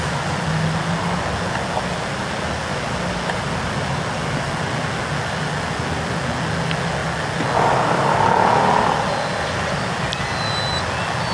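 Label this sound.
dog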